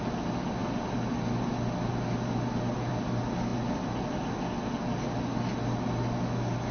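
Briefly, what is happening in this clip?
Steady low hum and hiss of room background noise.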